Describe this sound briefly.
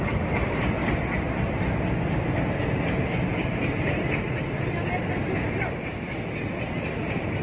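A diesel locomotive hauling a passenger train rolls past close by at a station platform: a steady engine and wheel-on-rail noise.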